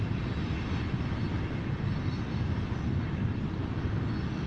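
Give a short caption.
Multirotor drone's propellers and motors running steadily: a constant whir with a thin high whine over it.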